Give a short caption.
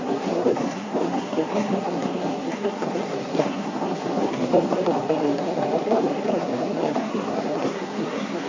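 A Seoul Metro 4000-series subway train running through a tunnel, heard from inside the car.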